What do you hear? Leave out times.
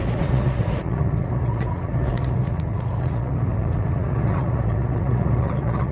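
Kenworth T880 semi truck's diesel engine running steadily as the rig pulls a loaded lowboy trailer along a rough dirt road.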